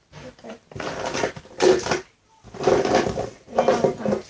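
A girl talking indistinctly in short bursts.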